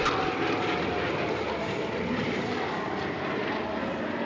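Piston engines of Sukhoi aerobatic planes, nine-cylinder Vedeneyev M14P radials, droning steadily as the planes climb vertically, slowly fading.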